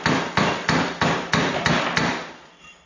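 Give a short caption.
A small sledgehammer striking through a shop towel, driving an oil pump pickup tube into the pump's tight interference-fit bore.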